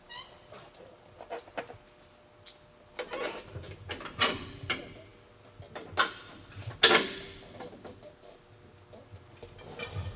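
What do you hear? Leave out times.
Hammer blows on the steel front suspension parts of a Ford F-150, each strike ringing metallically.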